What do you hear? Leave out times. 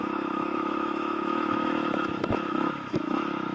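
Enduro motorcycle engine running steadily while riding a rough dirt trail.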